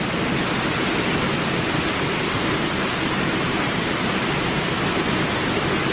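Jungle ambience track: a small stream's rapids running in a steady rush, with a constant high hiss of insects.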